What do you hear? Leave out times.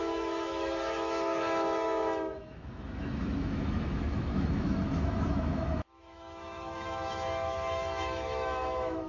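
Diesel freight locomotives passing close by in several short clips joined by abrupt cuts.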